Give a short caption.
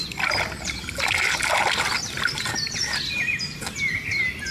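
Birds chirping and trilling outdoors.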